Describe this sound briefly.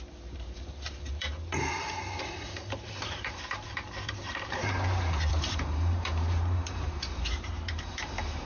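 Light ticking and rubbing of hand work as a thread-locked screw is put back into a bench grinder's base.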